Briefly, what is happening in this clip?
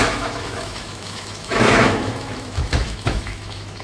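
Oven and glass roasting dish being handled: a few sharp knocks and clatters.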